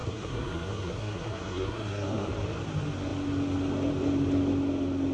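Jet ski engine running steadily while under way on the water; its note drops a little about two seconds in, then holds steady.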